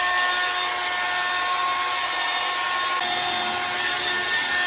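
Handheld hair dryer blowing steadily: a constant rushing hiss with a motor whine that steps down in pitch about three seconds in.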